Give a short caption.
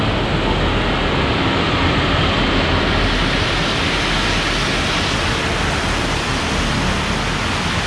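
Heavy rain falling steadily, a dense even hiss.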